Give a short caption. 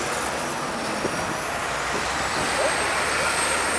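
A vehicle engine running steadily, a low, even drone with a faint high whine that drifts slowly in pitch.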